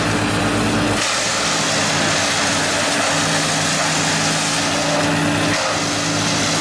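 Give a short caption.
Diesel engine of a Yulong XP-series mobile wood chipper running steadily under load.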